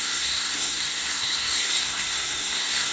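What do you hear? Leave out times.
Electric ratchet wrench spinning out brake caliper bolts.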